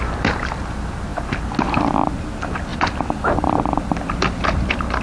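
Domestic cat coming right up to the camera and rubbing its fur against it: soft brushing and rustling close on the microphone, with scattered sharp clicks and taps.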